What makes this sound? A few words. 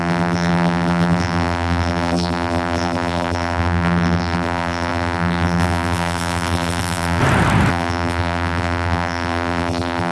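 bird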